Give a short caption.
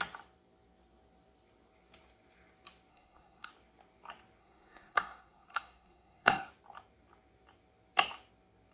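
Lock picks working in the sliders of an EVVA Dual lock: scattered faint metallic clicks and taps at irregular intervals, a few much louder.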